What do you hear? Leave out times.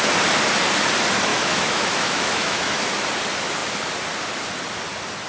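Small waterfall cascading over rocks.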